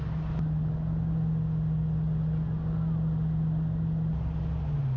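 Mercury outboard motor running at speed, a steady engine hum over the rush of the churning wake. Near the end the engine note slides lower.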